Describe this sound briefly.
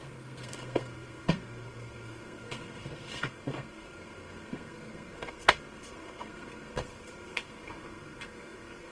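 Irregular light taps, clicks and short rustles from a sheet of loose-leaf paper being handled and shifted on a desk.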